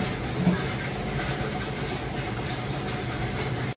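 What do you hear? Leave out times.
Steady hum of plastic injection moulding machinery running.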